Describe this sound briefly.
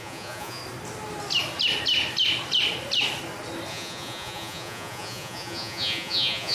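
A caged wambi songbird singing in long rolling runs: phrases of rapid, ringing notes repeated in quick series, with brief pauses between phrases.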